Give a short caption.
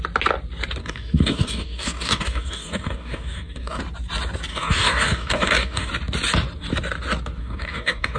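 Irregular clicks, knocks and rustling of items being handled and packed back into a case.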